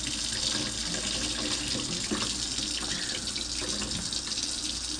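Kitchen faucet running in a steady stream into a stainless-steel sink while a pot of rice is rinsed under it, water splashing to wash the starch off the grains.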